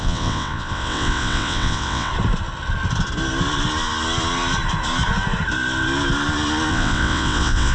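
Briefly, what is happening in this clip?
1983 Yamaha IT 250's two-stroke single-cylinder engine revving up and falling back again and again under hard riding on a trail.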